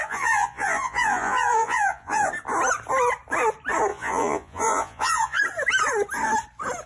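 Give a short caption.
Young puppies whimpering and crying in a steady stream of short, high, wavering calls, several overlapping at once.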